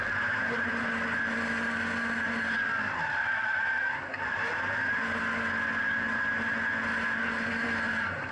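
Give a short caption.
Nissan 180SX's turbocharged SR20DET four-cylinder held at high revs while drifting, with the rear tyres squealing steadily; the revs dip briefly and climb back several times, heard from inside the cabin.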